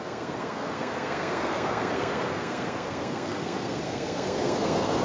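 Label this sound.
sea waves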